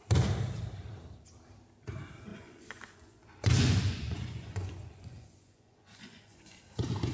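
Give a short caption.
Aikido breakfalls.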